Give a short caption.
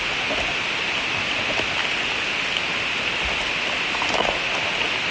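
Foil wrapper of a Topps Chrome card pack crinkling faintly as it is torn open by hand, over a steady hiss.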